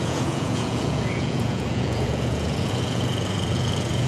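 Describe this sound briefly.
Steady street traffic rumble.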